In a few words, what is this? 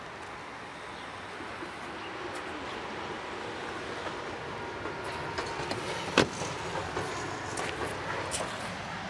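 vehicle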